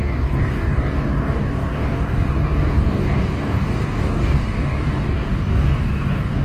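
Steady road noise inside a moving car's cabin: a low rumble of tyres and engine under an even hiss, with no change in level.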